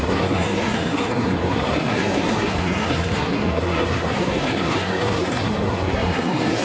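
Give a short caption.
Electric locomotive-hauled Corail passenger train passing close by at speed: a loud, steady rush of wheels on rail with clicking over the rail joints.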